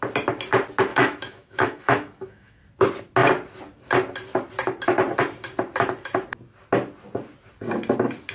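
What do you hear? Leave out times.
Thin rolling pin clicking and knocking against a wooden pastry board as yeast dough is rolled out, in quick runs of clicks with short pauses between them.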